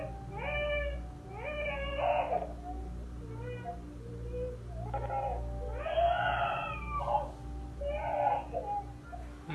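A two-year-old girl crying in a run of sobbing wails, picked up by a baby monitor, just woken and frightened. A steady low hum runs under the cries.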